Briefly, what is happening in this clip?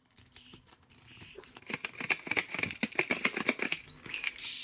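A soft plastic Bubbleloons toy figure squeezed by hand to pump air through its nozzle into a small balloon. Each squeeze is a short rush of hissing air, and in between come groups of short high-pitched squeaks, two or three at a time, with light handling clicks.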